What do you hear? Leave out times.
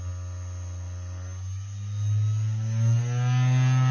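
800 W CNC spindle motor running with a steady hum at about 5,500 rpm.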